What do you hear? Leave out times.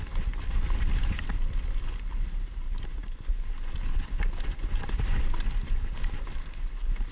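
Mountain bike riding down a dirt forest singletrack: a steady low rumble of wind on the camera microphone and tyres on the trail.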